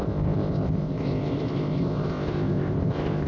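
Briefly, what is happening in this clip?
Yamaha YZ450FX's 450 cc single-cylinder four-stroke engine pulling hard on track.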